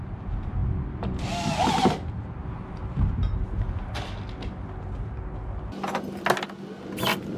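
Cordless drill driving screws into a wooden shed door, in short runs. The motor pitch wavers through one run of under a second about one and a half seconds in, and several short bursts come near the end.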